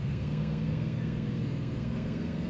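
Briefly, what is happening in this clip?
Diesel pickup truck in a truck pull, its engine running hard under load as it drags a weight-transfer sled down the track.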